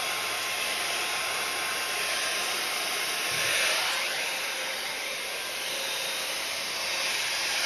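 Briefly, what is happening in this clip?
Small handheld hot-air blower (heat gun) running steadily, blowing air over wet acrylic pour paint.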